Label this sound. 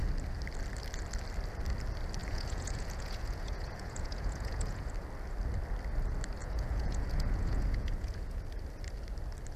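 wind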